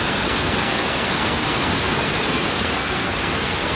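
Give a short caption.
Steady rush of a waterfall, Rocky Falls, slowly growing louder as it is approached.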